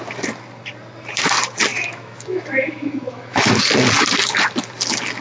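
Clear plastic bag around a shirt crinkling as it is handled, in short bursts, with the longest and loudest stretch about three and a half seconds in.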